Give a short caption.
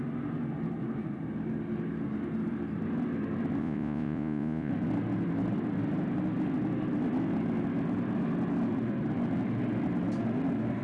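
Grand Prix hydroplane racing boats' engines running at racing speed, several boats heard together as a loud, steady drone.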